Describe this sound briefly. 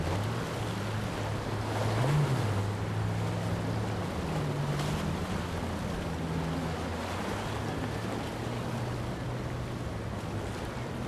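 Breaking waves and surf with wind buffeting the microphone, over the drone of powerboat engines.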